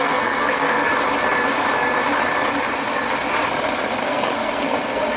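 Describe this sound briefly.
Electric motor of an RCBS case prep station running steadily, spinning its case-prep tools while .308 Winchester brass cases are held to them for primer pocket uniforming and mouth chamfering.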